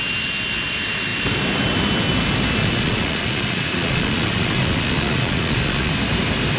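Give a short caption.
Jet engine running steadily at high power: a loud, even roar with several high whining tones drifting slightly in pitch.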